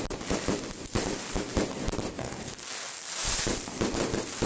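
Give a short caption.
Aerial fireworks bursting overhead at close range: a dense run of sharp bangs mixed with crackling.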